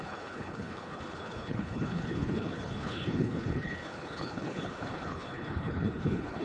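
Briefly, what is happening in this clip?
Wind buffeting the microphone: a steady, uneven low rumble over faint outdoor city background noise.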